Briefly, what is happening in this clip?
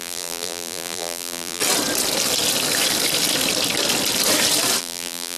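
Egg frying in oil on a large flat griddle (tawa), sizzling steadily with a constant fine crackle of spitting oil.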